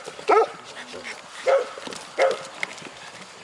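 Golden retriever puppies giving about four short, high-pitched yipping barks, spaced roughly a second apart.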